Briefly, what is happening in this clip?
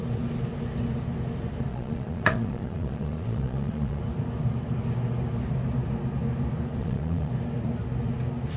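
Steady low mechanical hum, like an appliance motor or fan running.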